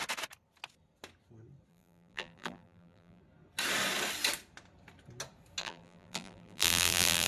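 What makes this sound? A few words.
ratchet wrench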